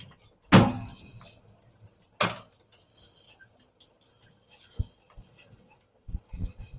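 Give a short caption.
Stones and soil rattling and knocking inside a homemade wire-mesh trommel drum built from bike-wheel rims as it turns, with irregular sharp knocks, several of them loud, over a faint low hum.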